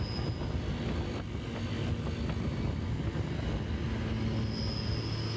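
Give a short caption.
Sinar Jaya coach bus at speed giving a shrill, steady, flute-like whistle.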